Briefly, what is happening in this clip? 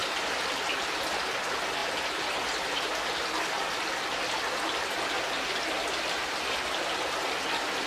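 Steady splashing of running water, with many small droplet ticks throughout.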